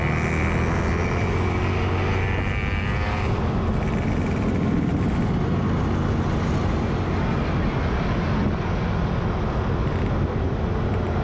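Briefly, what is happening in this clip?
Motorcycle ridden along a road: steady engine hum under rushing road noise.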